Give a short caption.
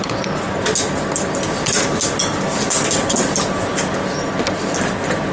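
Small hard-plastic IQ Treat Ball being nosed and rolled by a dog, with the dry treats inside rattling and clicking irregularly as it tumbles.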